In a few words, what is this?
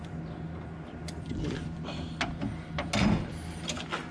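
ratchet wrench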